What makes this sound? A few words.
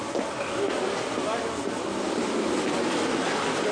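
footsteps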